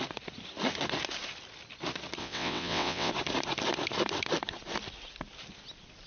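Short-handled mattock chopping into dry soil and roots to dig out a small tree stump: repeated sharp strikes, with dense scraping and crackling of earth and roots through the middle.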